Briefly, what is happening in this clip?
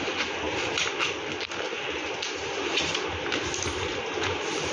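A sheet of white paper being folded and creased by hand, giving scattered light clicks and rustles, over a steady rumbling background noise.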